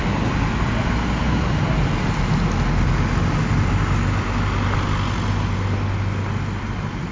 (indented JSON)
{
  "title": "berlin: weigandufer - A100 - bauabschnitt 16 / federal motorway 100 - construction section 16: combined heat and power plant",
  "date": "2014-01-22 17:35:00",
  "description": "steam exhaust of the combined heat and power plant\nthe motorway will pass about 350 m east of this place\nthe federal motorway 100 connects now the districts berlin mitte, charlottenburg-wilmersdorf, tempelhof-schöneberg and neukölln. the new section 16 shall link interchange neukölln with treptow and later with friedrichshain (section 17). the widening began in 2013 (originally planned for 2011) and shall be finished in 2017.\nsonic exploration of areas affected by the planned federal motorway a100, berlin.\njanuary 22, 2014",
  "latitude": "52.48",
  "longitude": "13.45",
  "timezone": "Europe/Berlin"
}